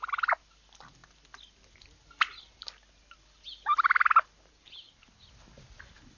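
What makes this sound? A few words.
turkey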